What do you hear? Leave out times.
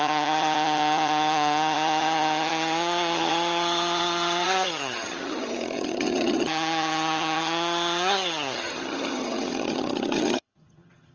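Husqvarna 450 Rancher two-stroke chainsaw running and cutting through a maple log.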